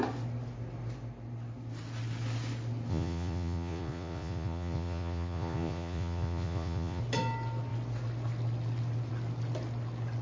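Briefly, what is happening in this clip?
A metal utensil scraping and knocking against a stainless steel pot while chicken and eggplant are stirred, with a few sharper clanks, over a steady low hum.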